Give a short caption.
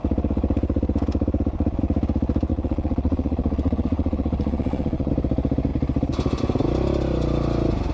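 A 2016 Kawasaki KX450F's single-cylinder four-stroke engine running under load on a rough trail.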